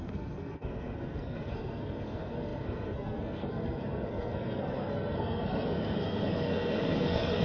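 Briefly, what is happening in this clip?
Twin-engine regional jet landing low overhead.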